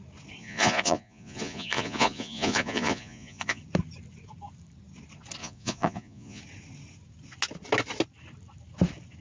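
Scattered clicks and knocks from handling makeup: a plastic powder compact and makeup brushes being picked up and used, in small clusters of sharp taps.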